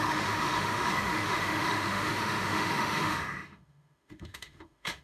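Electric countertop blender running at a steady speed, blending bananas, milk and sugar into a milkshake. It is switched off about three and a half seconds in and spins down, followed by a few light knocks and a sharp click.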